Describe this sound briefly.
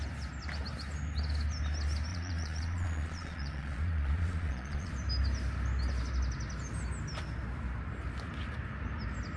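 Small songbirds singing.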